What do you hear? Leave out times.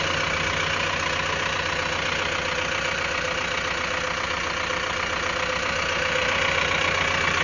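Mahindra Arjun Novo 605 DI-PS tractor's diesel engine idling steadily.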